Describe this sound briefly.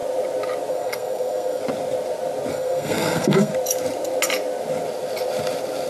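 Stainless steel pipe fittings and ball valves handled and screwed together by hand.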